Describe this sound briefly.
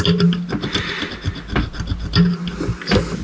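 Metal multimeter probe tip scraping the varnish coating off the pins on a Xiaomi M365 scooter controller board: a faint run of small, irregular scratches and clicks.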